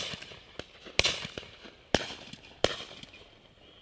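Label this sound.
shotgun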